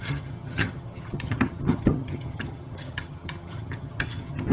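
Small clicks, taps and rubbing of a beetleweight combat robot's chassis and parts being handled on a tabletop during disassembly, with one louder knock about two seconds in and a louder rustle near the end, over a steady low hum.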